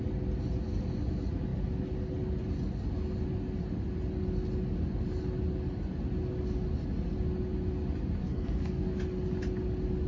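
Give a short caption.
Steady cabin noise of a jet airliner taxiing: a low engine rumble with a constant whine running through it.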